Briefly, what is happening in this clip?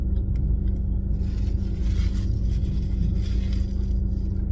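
Steady low hum of a running car heard inside the cabin.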